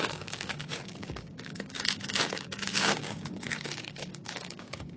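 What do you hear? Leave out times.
Trading-card pack wrappers being torn open and crinkled, with cards being handled: irregular rustling and crackling that comes and goes.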